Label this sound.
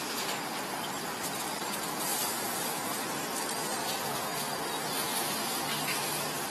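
outdoor ambience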